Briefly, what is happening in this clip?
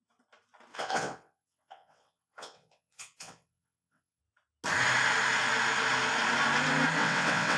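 A few light knocks.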